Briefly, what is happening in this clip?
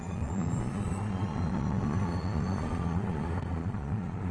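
Artificial engine sound added to a BMW i3 electric car while it accelerates.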